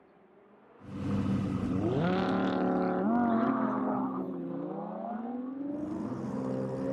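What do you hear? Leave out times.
Supercar engines.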